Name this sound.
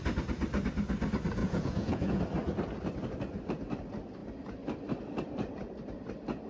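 steam train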